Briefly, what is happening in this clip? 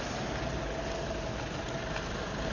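Motor vehicle noise: a steady, even low rumble of engine and road traffic.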